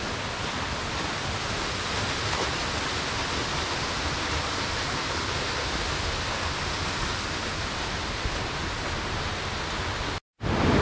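Steady rushing of the Menzenschwander waterfall's water, an even noise with no pitch. It breaks off for a moment about ten seconds in and comes back louder and deeper.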